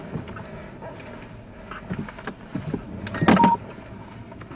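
Cabin noise of a patrol car rolling slowly across a parking lot: a steady low engine and road hum with small clicks and rattles. About three and a half seconds in there is a short loud burst with a brief tone.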